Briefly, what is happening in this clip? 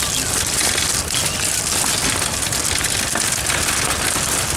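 Wet outdoor ambience after rain: water trickling and dripping, with a scatter of small clicks and crunches.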